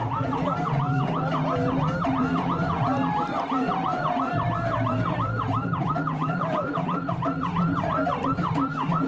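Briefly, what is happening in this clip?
Ambulance siren in fast yelp mode.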